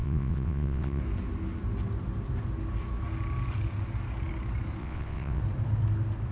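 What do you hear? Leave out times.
Steady low rumble.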